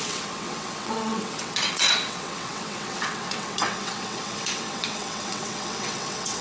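Light clatter of kitchen utensils: a short metallic clink about half a second in, a sharper ringing clink about one and a half seconds in, then a few soft taps.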